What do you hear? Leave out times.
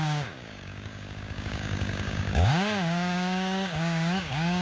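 Stihl MS 500i two-stroke chainsaw cutting into a standing beech trunk at full throttle.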